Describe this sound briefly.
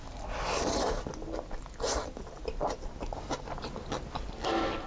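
Close-up eating sounds of a person eating rice and lentil dal with chicken by hand: chewing and wet mouth noises, with fingers mixing the food on a metal plate.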